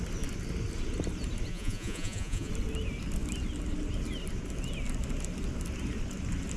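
Low rumbling wind noise on the microphone, with a few short bird chirps heard faintly in the middle.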